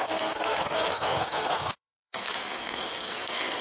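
Crickets and other grassland insects trilling steadily: a continuous high trill with a quicker pulsed chirping just beneath it. It cuts out briefly about two seconds in, then carries on more faintly.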